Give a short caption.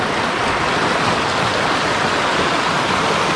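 Mountain creek rushing over a rocky cascade.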